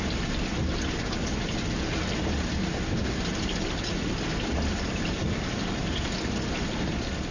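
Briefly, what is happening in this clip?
Dishwasher running: water spraying inside the tub over a low rumble.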